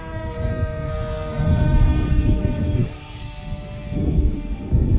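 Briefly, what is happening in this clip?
Whine of an FX-61 Phantom flying wing's electric motor and propeller in flight, its pitch sliding up and down as it passes and changes throttle. Repeated gusts of wind buffet the microphone and are louder than the whine.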